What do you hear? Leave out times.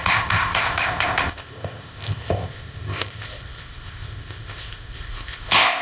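Carved wood being scraped and rubbed by hand, a dense rasping sound.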